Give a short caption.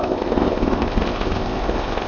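V-22 Osprey tiltrotor hovering low in helicopter mode: its two big proprotors give a loud, steady, rapid beat of blade slap over a deep rumble.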